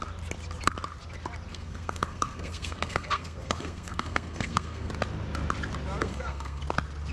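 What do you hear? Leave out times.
Pickleball paddles striking plastic balls: scattered sharp pops from several courts at once, over a steady low hum.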